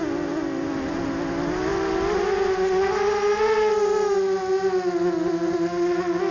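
Motors and propellers of a Diatone 250-size racing quadcopter buzzing in flight, heard close up from its onboard camera. The pitch wavers with the throttle, dipping a second or two in, climbing around the middle, then dipping and rising again.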